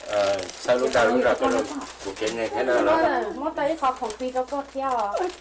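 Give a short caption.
Speech: people talking in Hmong, higher-pitched voices whose pitch rises and falls.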